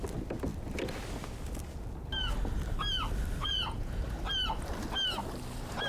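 A bird calling in a fast series of short, arching calls, about two a second, starting nearly two and a half seconds in, over a low steady rumble.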